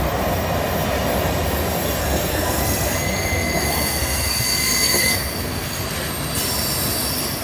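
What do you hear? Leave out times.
Freight cars rolling past close by, steel wheels rumbling and clacking along the rail, with thin high wheel squeals coming and going as the train takes the curve.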